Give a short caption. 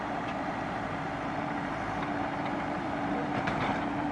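Backhoe loader's diesel engine running steadily.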